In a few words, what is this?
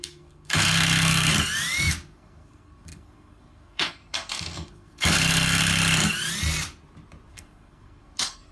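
impact driver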